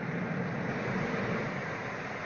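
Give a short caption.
Car running in slow highway traffic, heard from inside the cabin.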